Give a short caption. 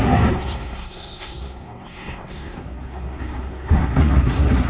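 Peterbilt 520 garbage truck with a McNeilus ZR side-loader body, its diesel engine running and revving up and down, with two sharp air brake hisses.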